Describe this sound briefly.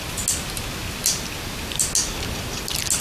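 Computer mouse clicking: faint, sharp single clicks at irregular intervals.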